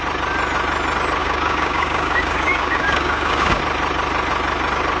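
Tractor engine running steadily, a fast even low throb under a hiss, with a few short faint high chirps.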